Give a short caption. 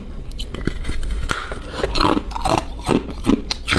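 Ice being bitten and chewed close to the microphone: a dense, irregular run of sharp crunches throughout.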